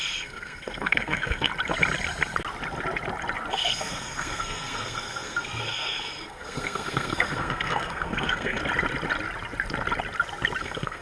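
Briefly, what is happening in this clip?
Scuba diver breathing through a regulator underwater.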